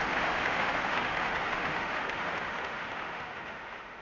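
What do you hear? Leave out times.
Audience applauding at the close of a performance.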